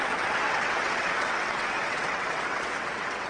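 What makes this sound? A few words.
crowd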